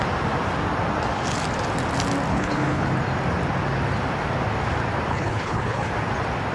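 Steady outdoor background noise with a faint low hum, and a few faint clicks about one and a half to two and a half seconds in.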